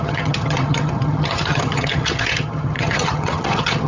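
Small plastic pet-treat packet crinkling and crackling in the hands as it is handled and opened: a run of irregular sharp crackles.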